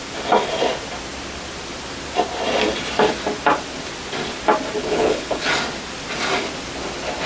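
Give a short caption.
A hand and a budgerigar on a wooden tabletop: irregular knocks, taps and scraping rubs on the wood, coming in a few short clusters.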